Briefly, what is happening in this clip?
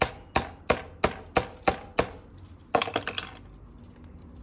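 Binocular parts and a small screwdriver clicking and knocking while a pair of Bushnell binoculars is taken apart.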